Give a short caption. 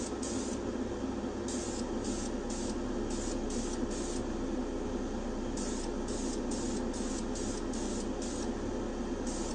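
Krylon aerosol spray paint can hissing in rapid short squirts, about two dozen in four runs, as a light coat of paint goes on. A steady low hum runs underneath.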